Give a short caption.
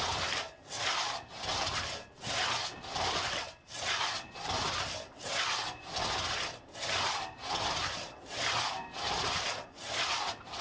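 A 4.5-foot Tuttle-tooth one-man crosscut saw cutting through a log by hand, its teeth rasping through the wood on every push and pull stroke.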